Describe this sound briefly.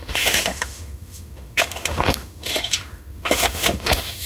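Handling noises of close-up work: scattered taps, clicks and rustling.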